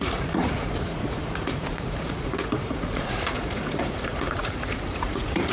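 Metal ladle and wire-mesh strainer clinking and scraping against a perforated stainless-steel colander while scooping boiled chicken liver, blood cubes and egg yolks, in irregular light taps.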